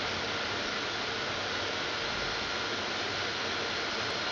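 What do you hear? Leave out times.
Hinge edge polishing machine running, its abrasive belts making a steady hiss with a faint, steady whine above it.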